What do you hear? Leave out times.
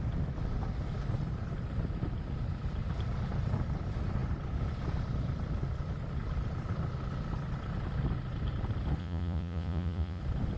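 Paramotor engine and propeller running steadily at high power.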